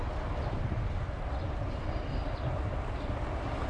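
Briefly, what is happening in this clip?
Steady wind rush with a heavy low rumble on a GoPro's microphone while riding a bicycle.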